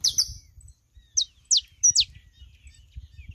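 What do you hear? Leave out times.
Saffron finches (canário-da-terra) singing and chirping.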